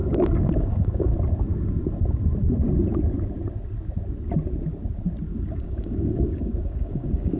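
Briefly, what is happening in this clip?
Muffled underwater sound picked up by a submerged camera: a low, churning rumble of moving water with gurgling, and scattered sharp clicks.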